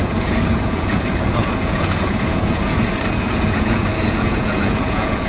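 Single-engine light aircraft's piston engine and propeller running steadily, heard from inside the cockpit as the plane rolls along the runway.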